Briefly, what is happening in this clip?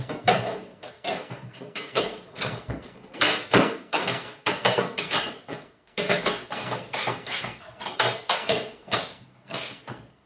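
Hand tools working bolts on the metal sprayer frame.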